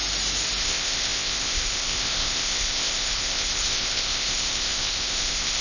static noise2
This is the same static noise clip, but normalized to 0 dB with Audacity.
Turn the volume down, when listening this one. This is loud!
radio, noise, hiss, Static